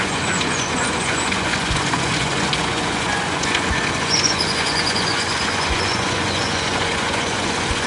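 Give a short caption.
A duck quacking over a steady low background hum.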